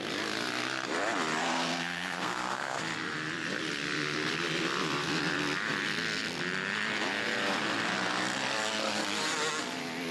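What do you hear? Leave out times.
Several motocross bikes racing on a dirt track. Their engines rev up and down as they accelerate out of corners and pass close by, with the pitch rising and falling again and again.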